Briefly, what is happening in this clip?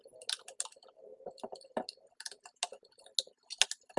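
Irregular sharp plastic clicks and taps as a small flat-head screwdriver pries the HP Pavilion DV6 laptop's keyboard up out of its latches.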